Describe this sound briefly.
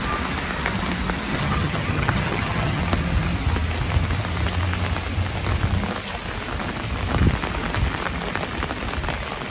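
Steady rain falling on wet pavement and surroundings, an even hiss of patter.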